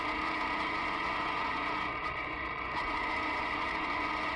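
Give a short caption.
Motorcycle engine running steadily on a winding road, its pitch rising and falling several times with changes of throttle and gear, over a steady rush of wind and road noise.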